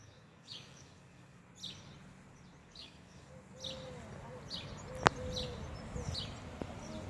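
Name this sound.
bird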